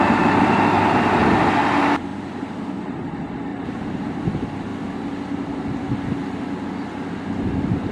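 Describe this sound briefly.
Diesel engine of a motor grader running steadily under load.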